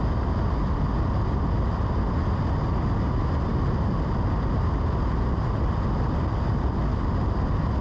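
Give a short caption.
Single-engine propeller airplane's engine and propeller running steadily at climb power, with the rush of air past the airframe, loud and unchanging.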